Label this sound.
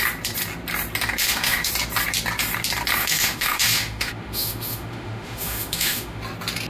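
spray paint can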